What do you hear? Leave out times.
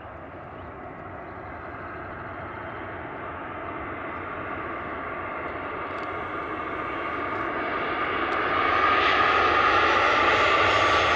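Airbus A321-231 airliner's two IAE V2500 turbofan engines landing: a jet whine and rush that builds steadily as it approaches.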